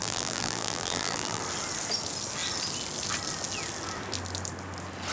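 Outdoor ambience: birds chirping in short calls over a steady high insect drone and hiss. The high drone drops away about two-thirds of the way through.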